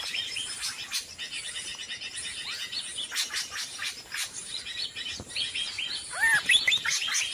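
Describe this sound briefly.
Bird lure recording of noisy drongos (srigunting): a dense, unbroken chatter of chirps and whistles, with a couple of swooping whistled calls.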